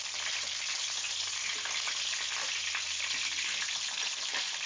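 Sweet sausages frying in hot oil in a pan, sizzling steadily.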